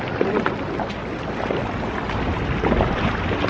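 A boat under way at low speed: the steady running of its twin 50 hp Suzuki outboards and water washing past the hull, with wind buffeting the microphone.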